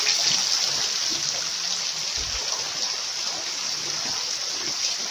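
Stream water running over rocks, a steady rush with no breaks.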